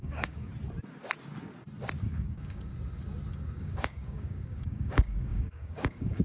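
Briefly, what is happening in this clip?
Golf clubs striking balls on a driving range.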